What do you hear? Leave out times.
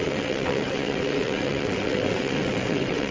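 Vegetables sizzling in a hot steel wok over a steady background hiss, with the metal ladles scraping and clanking against the wok as the food is stirred.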